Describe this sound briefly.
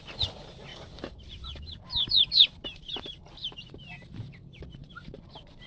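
A brood of native chicken chicks peeping.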